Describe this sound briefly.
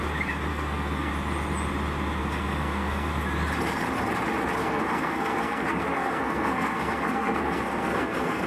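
Concrete block-making machine running: a loud, steady mechanical din with a deep hum underneath.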